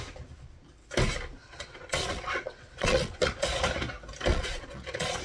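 Tupperware MandoChef plastic mandoline slicer dicing a potato. The pusher is driven over the blades in repeated strokes about once a second, each ending in a sharp plastic clack, with a scraping rasp between strokes.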